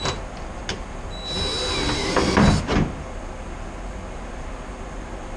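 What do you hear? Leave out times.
Cordless power tools working a rusted, seized fender-flare screw.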